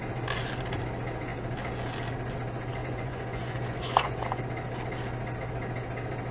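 A steady low hum, with a brief soft sound about four seconds in as a book page is turned.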